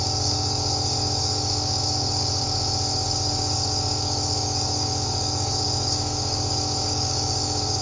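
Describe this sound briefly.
Electric nebulizer (aerosol machine) running continuously: a steady, unchanging hum with a high-pitched whine and a hiss of air over it.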